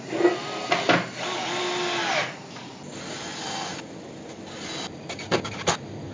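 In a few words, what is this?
drill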